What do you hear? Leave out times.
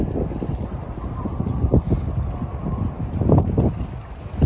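Wind buffeting the microphone.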